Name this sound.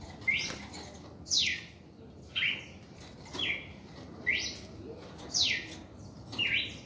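cardinal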